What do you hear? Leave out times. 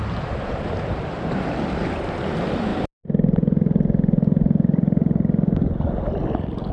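Shallow seawater sloshing and lapping around people wading, with wind on the microphone.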